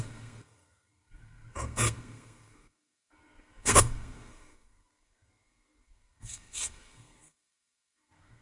Writing Checkmarks with Different Tools
This is a variety of written checkmarks using a few different tools - a pen, pencil, marker, and stylus. Recorded with a Blue Yeti USB mic.
If you find the sound useful for your project, I would love to see what you made! Thanks!
writing, pen, draw, marker, pencil, checklist, stylus, write, drawing, paper, checkbox, swipe, check